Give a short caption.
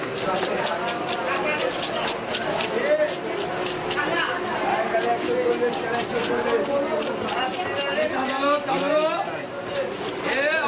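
Carp being scaled by hand against an upright bonti blade: quick scraping strokes with many sharp clicks, over steady chatter of voices.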